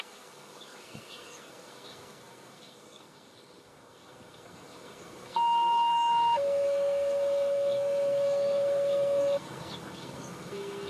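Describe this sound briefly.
Fire-department two-tone sequential pager tones heard over a radio.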